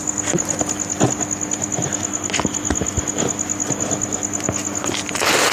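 Crickets chirping in a steady high trill, over a faint low hum, with scattered small clicks. Near the end a plastic snack packet crinkles loudly.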